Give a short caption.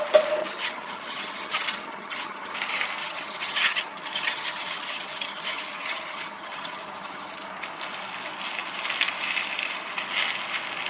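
Plastic cling film crinkling and rustling as it is wrapped and pressed by hand around a tortilla wrap.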